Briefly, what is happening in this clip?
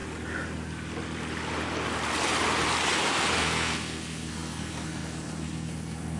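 Small waves washing up onto a sandy beach and drawing back.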